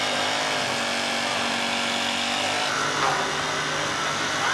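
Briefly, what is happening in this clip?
Steady outdoor background noise, an even rushing hiss like wind or distant traffic.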